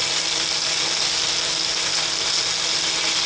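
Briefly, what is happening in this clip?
Duck breasts frying in rendered fat in a cast iron skillet: a steady sizzle over a faint steady low hum.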